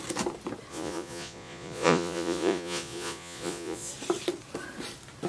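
Fabric ribbon being untied from a cardboard gift box: light rustling and sliding of the ribbon over the box lid, with small scattered taps and scrapes as fingers work the knot.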